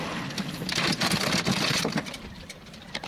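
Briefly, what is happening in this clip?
Prismacolor colored pencil scratching across drawing paper in shading strokes.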